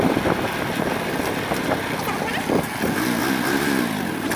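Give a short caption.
Motorcycle engine running.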